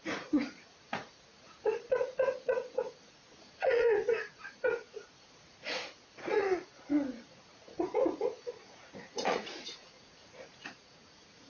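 A man's voice in short, scattered outbursts: wordless exclamations, grunts and laughter, some falling in pitch, with brief quiet gaps between them.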